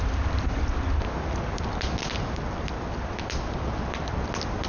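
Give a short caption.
Wood campfire crackling, with frequent sharp pops and snaps over a steady low rumble.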